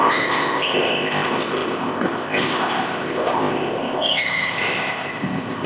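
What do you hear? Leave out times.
Badminton doubles rally in a large echoing hall.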